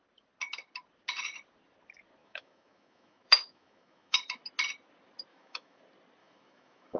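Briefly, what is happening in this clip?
A spoon clinking against a ceramic soup bowl while eating tomato soup: scattered single clinks.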